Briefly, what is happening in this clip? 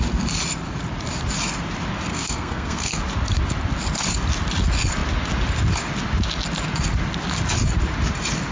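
Metal screwdriver blade scraping and prying in dry, gritty sandy soil to loosen weeds: a run of short, irregular scratchy scrapes.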